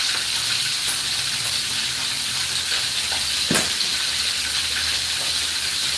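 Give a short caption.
Whole catfish deep-frying in hot oil in an aluminium wok: a steady sizzle, with a few sharp pops.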